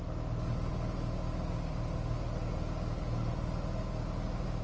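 Outboard motor of a small flat-bottomed boat running steadily under way, heard from on board. The sound fades in at the start and cuts off abruptly near the end.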